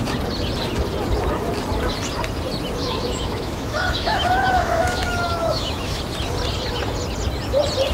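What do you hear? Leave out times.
Chickens clucking in short runs several times, over a steady background of small birds chirping.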